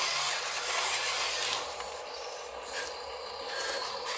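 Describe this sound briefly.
Small electric motors and gears of radio-controlled Huina construction models (excavator and dump truck) whirring steadily, with repeated gritty scraping and rubbing of soil and stones.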